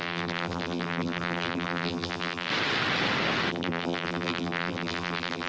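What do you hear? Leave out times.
Rushing water of a waterfall in spate in a rocky gully, a loud steady wash that swells and fades.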